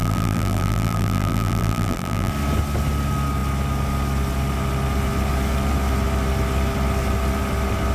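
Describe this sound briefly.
Boat outboard motor running steadily under way.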